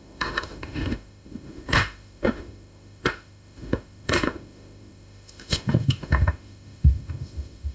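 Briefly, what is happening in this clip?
Small scattered clicks and taps of steel tweezers and fingers on the small plastic parts and body of a scale model car.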